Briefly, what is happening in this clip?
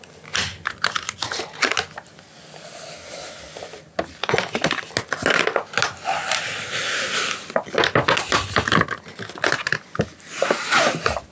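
Old BuildTak adhesive sheet being pulled off a metal 3D printer build plate: the glued backing tears loose in irregular crackling rips, in a run of pulls with short pauses between them.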